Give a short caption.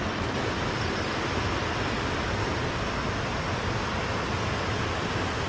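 Water rushing over a dam: a steady, unbroken wash of noise.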